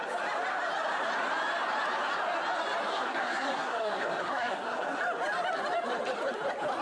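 Studio audience laughing, one long, even wave of laughter.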